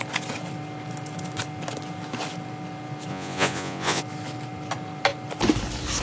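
Knife blade slitting packing tape along the seam of a cardboard box: faint scattered scrapes and clicks. Past the halfway mark the cut box is handled, with a low rumbling rub of hands on cardboard.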